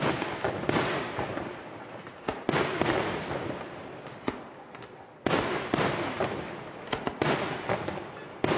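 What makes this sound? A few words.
fireworks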